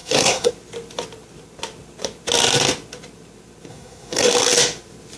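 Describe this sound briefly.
Corrugated plastic flex P-trap hose being handled and flexed: a series of short rustling, scraping sounds.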